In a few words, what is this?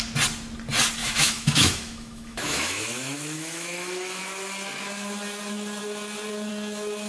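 orbital sander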